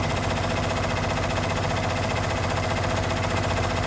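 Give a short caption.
Brother multi-needle embroidery machine stitching at speed, a steady fast rattle of needle strokes with a constant motor hum.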